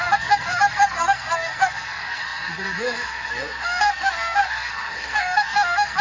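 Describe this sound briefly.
Snow geese calling.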